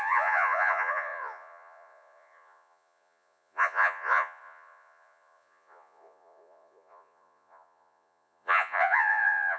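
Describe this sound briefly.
A pack of jackals howling in chorus: several high, wavering wails overlap with yips.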